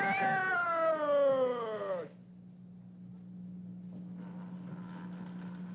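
A high-pitched voice crying out in one long wail that falls steadily in pitch and cuts off about two seconds in, leaving a steady low hum.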